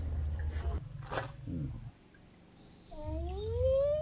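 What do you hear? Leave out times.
Blended watermelon juice poured from a pot through a steel strainer into a steel vessel.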